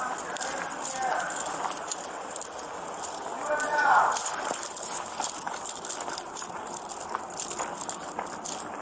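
Footsteps crunching on a gravel dirt road with equipment rattling, as heard on a body-worn camera, with brief snatches of voice at the start and about three and a half seconds in.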